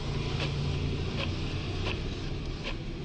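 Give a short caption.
Epson L3215 ink-tank inkjet printer printing a colour photo sheet.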